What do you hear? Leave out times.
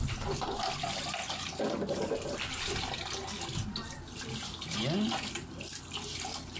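Water running from a tap and splashing onto the wire guard of an electric fan as it is rinsed and turned under the stream.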